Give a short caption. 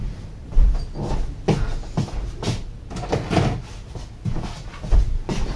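Scattered knocks and clunks of a plastic storage box of yarn being handled and put away.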